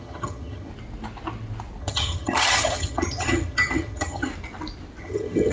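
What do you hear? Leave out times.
Biting into and chewing crisp buttered toast.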